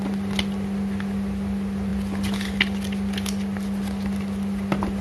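Pages of a paper instruction booklet and leaflets being flipped and handled, a few soft rustles and taps, over a steady low hum.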